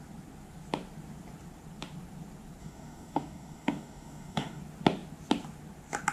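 Apple Pencil's plastic tip tapping on an iPad's glass screen: about nine faint, sharp clicks at uneven spacing as it taps the colour picker and sets down strokes. A faint steady low hum lies underneath.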